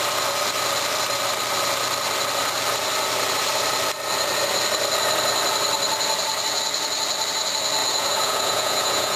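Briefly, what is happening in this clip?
Bridgeport milling machine running steadily, its spindle turning a precision boring head that is boring out the cylinder of a 1980 Yamaha DT100 two-stroke motorcycle engine. A continuous machine hum and whine, with the cutting noise of the boring bar in the bore.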